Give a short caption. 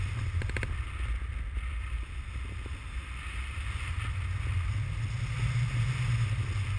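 Airflow buffeting a GoPro camera's microphone in flight under a paraglider: a steady low rumble.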